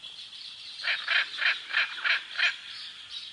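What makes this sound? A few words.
macaw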